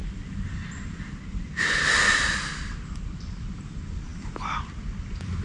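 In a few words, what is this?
whispering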